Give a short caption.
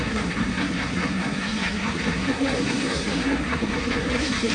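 Narrow-gauge steam locomotive standing with a steady hiss of steam over a constant low hum.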